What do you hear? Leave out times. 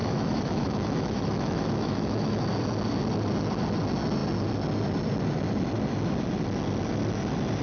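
Steady cabin noise of a Boeing 737 airliner on its landing approach: jet engines and rushing airflow heard from inside the cabin, with a faint steady whine above the low rumble.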